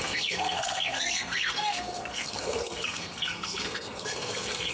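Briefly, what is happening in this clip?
A flock of budgerigars chattering with dense, irregular high chirps and squawks, with some wing flapping as birds shift about.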